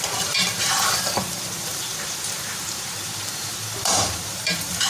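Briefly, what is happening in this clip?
Metal tongs scraping and clicking against the pot as they dig through cooked pulao rice: a few scattered light scrapes.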